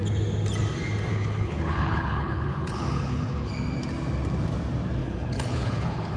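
Badminton rally: several sharp pops of rackets striking a shuttlecock, irregularly a second or more apart, over a steady background din in a large hall.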